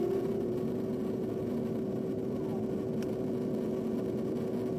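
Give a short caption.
Jet airliner cabin noise during the climb after takeoff: a loud, steady rumble of engines and airflow heard from a window seat.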